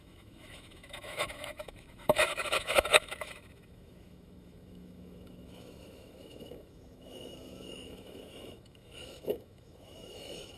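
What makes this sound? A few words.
RC car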